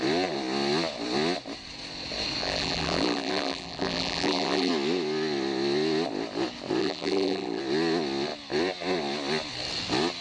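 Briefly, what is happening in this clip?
Motocross bike's engine revving hard as it is ridden around a dirt track. The pitch climbs and falls over and over with throttle and gear changes, and it drops briefly a few times where the throttle is shut off, heard close up from the rider's goggle camera.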